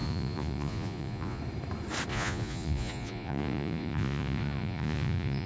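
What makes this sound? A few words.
basketball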